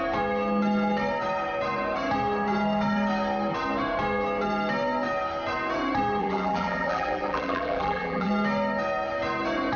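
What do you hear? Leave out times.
Ring of six church bells, tenor 9 cwt in A♭, being rung full circle in changes, heard close up in the bell chamber. A steady, unbroken stream of bell strikes runs throughout.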